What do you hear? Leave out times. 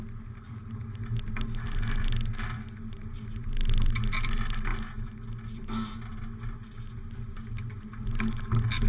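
Wind rushing over a handlebar-mounted camera and the rolling noise of a beach cruiser bicycle being ridden through city traffic.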